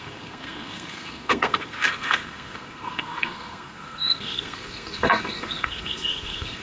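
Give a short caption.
Corded electric drill driving screws into the wooden boards at the foot of a scaffold.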